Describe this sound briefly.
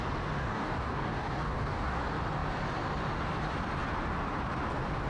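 A steady, even rumble and hiss with no distinct events.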